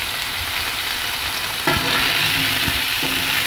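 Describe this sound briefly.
Pork chops sizzling in hot fat on a flat griddle plate, a steady hiss of frying meat. Several short knocks and scrapes of a metal spatula on the griddle are heard as the chops are turned over.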